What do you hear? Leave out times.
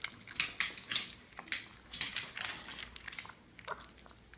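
Small Pug-Chihuahua mix dog chewing and crunching tomatoes, with wet mouth noises and snorting breaths.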